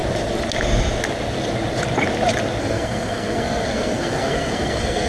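Steady low rumble of wind on the microphone, with a few light clicks about a second in and again a little later as a pocket knife is opened and handled to cut the fishing line.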